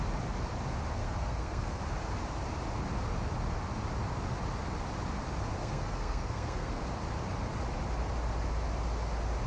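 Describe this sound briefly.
Steady rush of airflow buffeting a camera mounted outside on the wing of a Maule M5-180C in flight, with its 180-hp Lycoming four-cylinder engine and propeller running under it at cruise.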